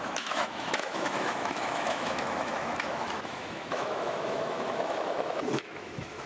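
Skateboard wheels rolling over rough concrete, with several sharp clacks of the board. The rolling noise cuts out about five and a half seconds in and comes back with a hard clack about a second later, like a board leaving the ground and landing.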